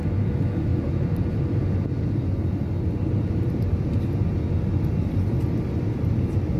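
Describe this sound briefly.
Steady cabin noise inside an Airbus A320-family jet airliner in flight: a constant low rumble of engines and airflow, with a faint steady hum above it.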